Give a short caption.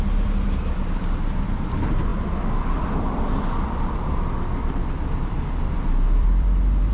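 Steady road traffic noise at a busy intersection: cars and trucks idling in the lanes alongside and vehicles driving through.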